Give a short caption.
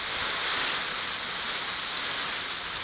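Heavy rain and gusting wind of a nor'wester storm.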